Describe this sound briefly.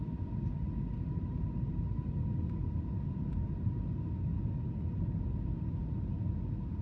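Airliner cabin noise on a landing approach: a steady low rumble of jet engines and airflow, with a thin whine that sinks slightly in pitch.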